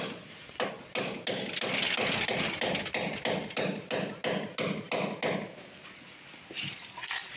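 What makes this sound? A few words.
hammer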